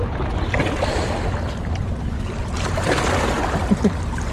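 Steady low rumble of wind buffeting the microphone, with water washing against the breakwater rocks.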